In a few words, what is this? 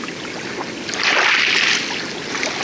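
rowboat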